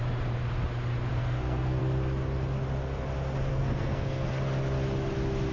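Boat outboard motor running steadily at cruising speed, a constant low hum, with water rushing past the hull and wind noise.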